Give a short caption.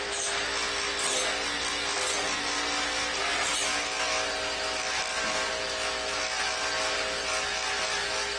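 Electric hair clippers, guard removed, buzzing steadily as they are run over a comb to blend short hair, with a few brief scratchy moments as the blades pass through the hair.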